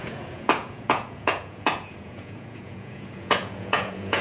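Hand hammer striking metal on concrete with a sharp, ringing clank: four quick, evenly spaced blows about a second in, then four more near the end.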